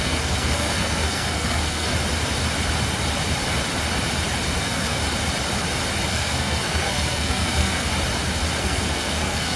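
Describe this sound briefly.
Steady rushing of Tempesta Falls, whitewater pouring over rock ledges in a gorge.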